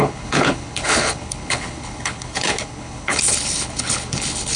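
Silver coins in clear plastic holders and capsules being set down and moved about on a wooden desk: a handful of sharp plastic-and-metal clicks and taps, with a brief sliding rustle a little past the middle.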